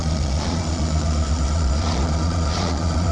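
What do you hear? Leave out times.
Freight hopper cars rolling slowly past on jointed rail: wheels clacking over the rail joints, with squealing and creaking under the weight.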